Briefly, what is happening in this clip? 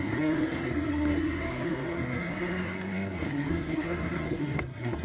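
1300cc stock car engine under racing load, heard from inside the cockpit.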